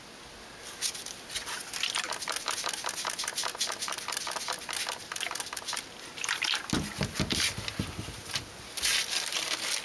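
Small handling noises from gloved hands and a cup of potting soil: a quick run of soft clicks and rustles as a plastic trigger spray bottle mists the soil, and a single thump about six and a half seconds in. Near the end a small plastic zip bag crinkles.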